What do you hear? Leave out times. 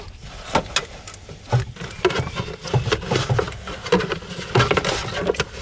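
Irregular plastic knocks, clicks and rattles from handling the plastic coolant reservoir and a plastic bucket held under it while draining the coolant.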